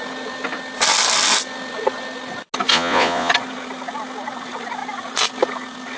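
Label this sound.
MIG welder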